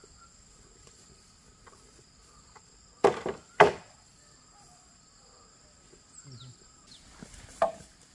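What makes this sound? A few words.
wood knock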